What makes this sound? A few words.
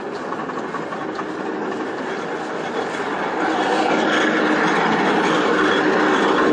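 combine harvester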